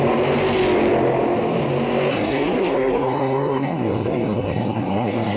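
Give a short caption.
Stock Car Brasil V8 race cars running at racing speed around the circuit.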